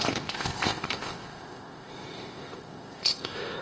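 Trading-card pack wrapper crinkling and cards being handled for about the first second, then near quiet broken by one sharp click about three seconds in.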